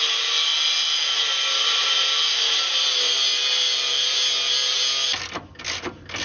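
Angle grinder cutting a notch into a metal bracket: a loud, steady grind with a whine that drops slightly in pitch midway as the disc bites. It stops abruptly about five and a half seconds in, and a quick run of ratchet clicks follows as a socket wrench turns a nut.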